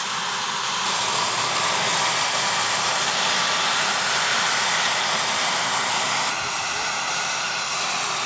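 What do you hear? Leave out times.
Turbine-powered RC scale helicopter (Vario Bell 430, four-bladed main rotor) in flight: the model gas turbine runs with a steady high-pitched whine over a dense rush of rotor and exhaust noise.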